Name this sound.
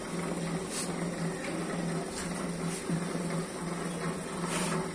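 hum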